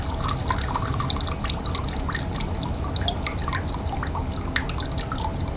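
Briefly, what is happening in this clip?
Water trickling and dripping: a steady run of many small, irregular plinks and drips over a low, steady rumble.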